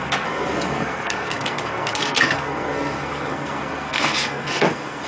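Scattered light clicks and knocks of wooden pieces and gear being handled on a wooden workbench, with two sharper knocks, one about halfway through and one near the end.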